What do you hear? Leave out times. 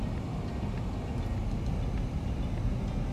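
Car driving slowly in traffic, heard from inside the cabin: a steady low rumble of engine and road noise.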